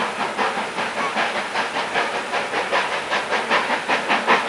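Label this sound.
steam locomotive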